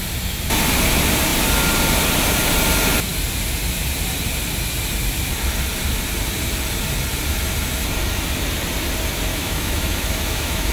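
Steady refinery process-plant noise: an even hiss over a low rumble, with a few faint steady tones. About half a second in, the hiss turns louder and brighter for about two and a half seconds, then drops back.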